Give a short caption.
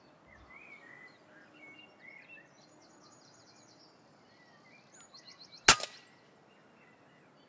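Birds chirping and trilling over a quiet outdoor background.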